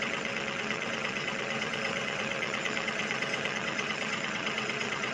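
2005 Ford 6.0 Powerstroke turbo-diesel V8 idling steadily at the tailpipe as it warms up after a cold start.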